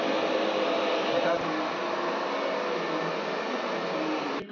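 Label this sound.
electric motor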